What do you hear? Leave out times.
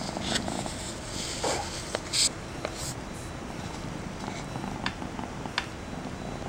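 Persian kitten purring steadily.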